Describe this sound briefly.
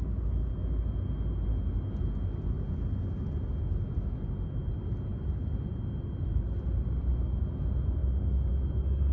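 Car driving through a strong sandstorm wind, heard from inside the cabin: a loud, steady low rumble of road and wind noise that swells and eases, with a faint steady high-pitched tone running under it.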